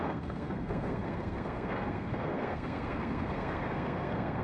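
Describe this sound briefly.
Motorcycle riding at speed along a dirt track: engine and wind noise.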